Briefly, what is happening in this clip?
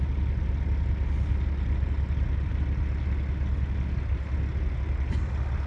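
Steady low rumble of idling diesel semi trucks.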